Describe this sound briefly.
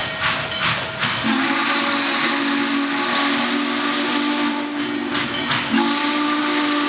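Norfolk & Western 611, a Class J 4-8-4 steam locomotive, approaching with a steady beat of exhaust chuffs and hiss of steam.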